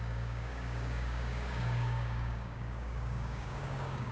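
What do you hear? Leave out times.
Road traffic.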